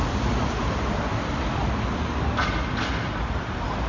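Steady low rumble of city street traffic, with engine noise from vehicles on the road. Two short sharp clicks stand out about two and a half and three seconds in.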